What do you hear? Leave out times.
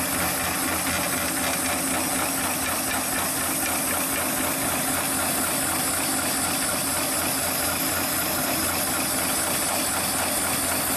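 Hightex heavy-duty computer-controlled pattern tacking machine sewing steadily through layered webbing, its needle stitching at a fast even rate under a steady hiss of cold air from the needle-cooling nozzle.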